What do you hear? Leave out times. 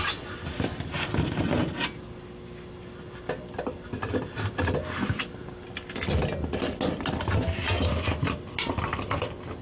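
Irregular metallic clinks, scrapes and rattles of an old brass electric lamp being handled and taken apart by hand, with a small wrench worked on the nut at its top.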